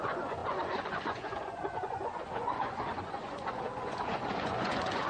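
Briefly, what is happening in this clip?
A flock of chickens clucking and calling, many birds overlapping, with short sharp clicks scattered among the calls.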